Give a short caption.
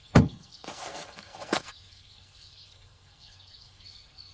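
A few sharp knocks and thuds of camping gear being unloaded from a Jeep's rear cargo area.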